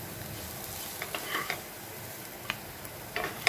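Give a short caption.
Wooden spatula scooping fried carrot pieces out of a nonstick pan into a glass bowl.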